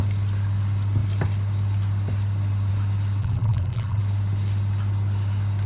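Bare hands rubbing soft herb butter over the skin of a raw whole chicken: faint wet squishes and a few light taps. Under them runs a steady low hum.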